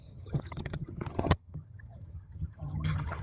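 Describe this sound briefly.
A hooked fish thrashing and splashing in the shallows as it is landed by hand.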